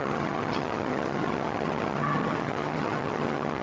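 Steady hiss of background noise, with a brief faint sound of a voice about two seconds in.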